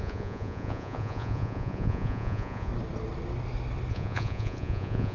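An engine running steadily, a low even hum with no change in pitch, with a couple of sharp clicks near the end.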